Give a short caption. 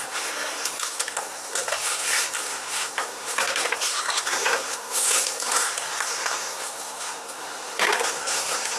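Ladder rattling and clanking while it is carried, with footsteps crunching on leaves and gravel.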